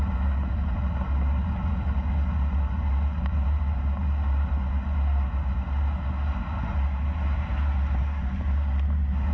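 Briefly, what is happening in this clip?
Steady low wind rumble on the microphone of a camera riding a bicycle fast downhill, with tyres hissing on wet concrete.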